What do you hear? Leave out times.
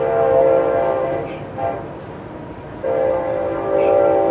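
A multi-tone train horn sounds two long blasts with a short one between them. Beneath it runs the steady whir of a 1988 TAT CFA2PC ceiling fan.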